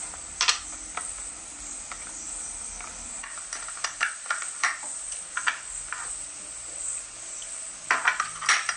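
Hands mixing and kneading dough in a stainless steel bowl: scattered clicks and scrapes of fingers and dough against the metal, coming thick and fast near the end.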